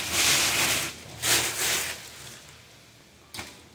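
Plastic sack rustling in a few short bursts as it is pulled out of a bucket of dry horse manure, with one faint click near the end.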